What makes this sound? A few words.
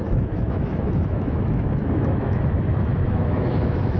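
jet aircraft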